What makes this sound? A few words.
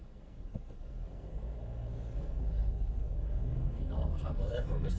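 car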